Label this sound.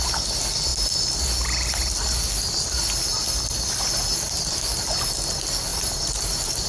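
frog chorus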